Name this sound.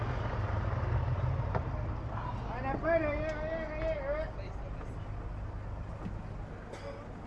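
bus engine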